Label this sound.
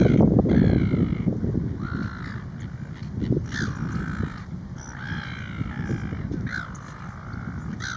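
gull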